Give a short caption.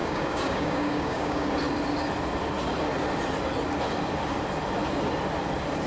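Sanriku Railway 36-100 series diesel railcar running along the line, heard from inside at the front of the car: a steady drone of engine and wheels on rail, with a few faint clicks.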